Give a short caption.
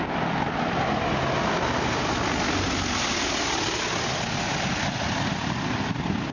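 A propeller-driven water bomber flying low overhead.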